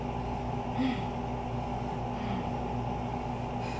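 A woman catching her breath after a set of jumping jacks: a few short, breathy exhalations over a steady background hum.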